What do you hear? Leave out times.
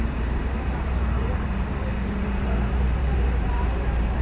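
Oxy-fuel cutting torch hissing as it cuts through steel angle iron.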